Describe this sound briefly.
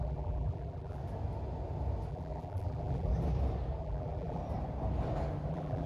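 Interior running noise of an MTR Kwun Tong Line Q-Train, a CRRC Changchun electric multiple unit, pulling away from a station.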